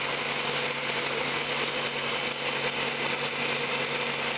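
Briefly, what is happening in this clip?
Ninja Kitchen System 1200 blender's motor running steadily, its stacked blade chopping frozen fruit chunks in the 72-ounce pitcher. The fruit is clinging to the pitcher's sides, so the blade chops only the pieces at the bottom.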